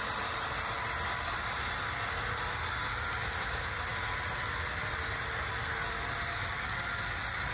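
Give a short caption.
HO scale model train running past close by.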